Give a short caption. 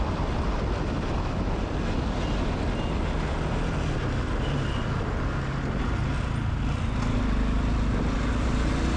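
Car driving through city traffic: a steady rumble of engine and road noise, with an engine's pitch rising and falling a few times.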